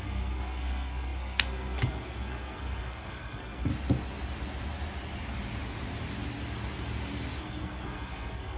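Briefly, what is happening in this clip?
A steady low rumble of traffic-like background noise.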